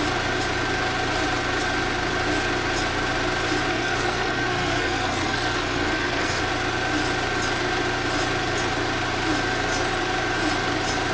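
16mm film projector running steadily: an even mechanical hum with a constant high whine.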